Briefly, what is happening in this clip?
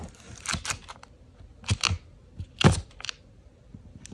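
Foil trading-card packs crinkling in the hands and being set down on a wooden table: a few short rustles and light, sharp taps.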